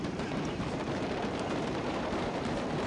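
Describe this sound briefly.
Fireworks display at full barrage: many aerial shells launching and bursting in quick succession, their booms overlapping into one loud, continuous din.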